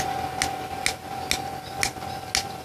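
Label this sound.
fishing reel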